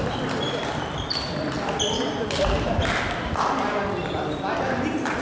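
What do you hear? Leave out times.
Table tennis balls clicking against bats and tables in a sports hall.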